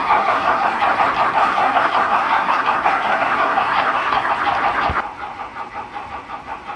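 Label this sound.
model locomotive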